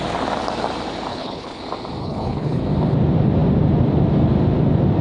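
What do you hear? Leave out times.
Car tyres crunching over gravel as the car drives past.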